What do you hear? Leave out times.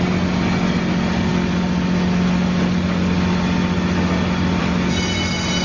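Engine-room machinery of the sternwheel steamboat Natchez running steadily: a low hum with a strong steady tone under a wide hiss.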